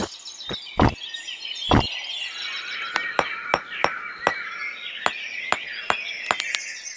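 About a dozen sharp, irregular taps and clinks of miniature clay bricks and a small trowel being worked into mortar, over a faint background of birds chirping.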